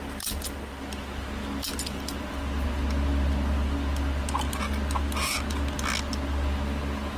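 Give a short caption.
Scattered sharp clicks and taps of a plastic utility knife and its blade being handled on a workbench, a few of them louder, over a steady low hum.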